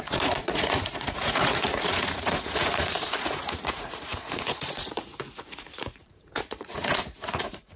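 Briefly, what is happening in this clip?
Plastic poly mailer crinkling and rustling as hands handle it and work it open. The crinkling comes in bursts.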